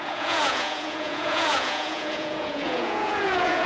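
1978 Formula 1 cars with Ford Cosworth DFV V8 engines passing at racing speed one after another, each engine note dropping in pitch as it goes by. Two cars pass about a second apart, then a third follows in the second half.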